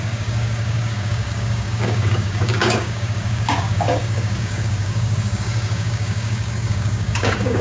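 A steady low hum, with a few short knocks and scrapes of a spatula against an aluminium cooking pot; a burst of stirring scrapes near the end as the pork, radish and chilies are turned over.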